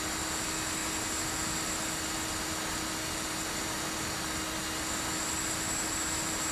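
Bixler 3 electric RC plane in steady cruise, recorded by its onboard camera: a constant rush of wind noise with the steady hum of the brushless pusher motor and propeller and a thin high whine over it.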